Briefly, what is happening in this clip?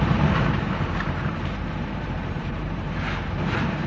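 Colliery pithead machinery running.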